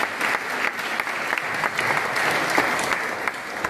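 Audience applauding: many hands clapping in a dense patter that eases off slightly near the end.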